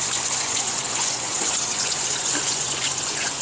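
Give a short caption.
Water from a garden hose nozzle running steadily into a shallow plastic kiddie pool, trickling and splashing, as a Newfoundland puppy drinks from the jet.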